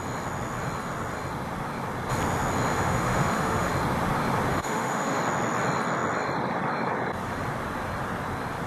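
Steady outdoor background noise: a hiss over a low rumble like distant road traffic, which steps abruptly louder or quieter a few times.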